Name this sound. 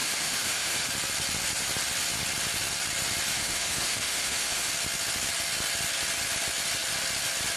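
impact wrench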